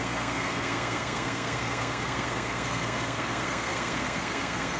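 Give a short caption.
A steady engine running with a low hum, under the hiss of an oxy-fuel cutting torch working on steel, which swells at times.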